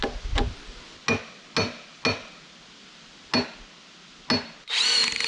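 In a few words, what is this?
cordless drill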